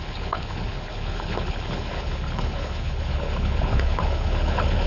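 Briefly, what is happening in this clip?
Small pickup truck driving along a dirt road, its engine and tyres growing louder as it approaches and passes, with a few sharp clicks along the way.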